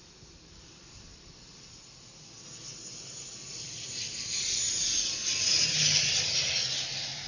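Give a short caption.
ATR 72-600 turboprop flying past on landing.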